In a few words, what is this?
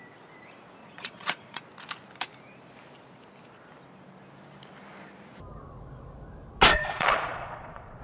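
air rifle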